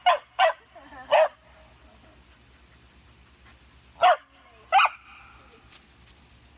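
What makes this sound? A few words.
dog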